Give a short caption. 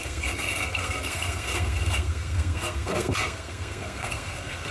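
Shopping trolley being pushed along a smooth store floor.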